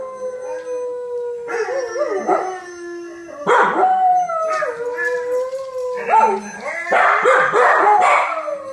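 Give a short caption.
Corgis howling.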